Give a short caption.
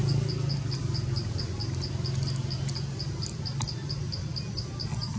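Outdoor ambience under a steady low rumble.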